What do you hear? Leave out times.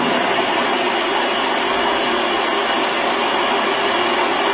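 Steady, even fan noise from server-rack equipment in a small equipment room, recorded through a body-worn camera's microphone.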